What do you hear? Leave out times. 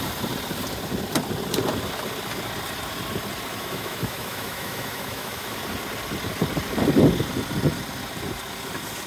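Diesel truck engine idling steadily.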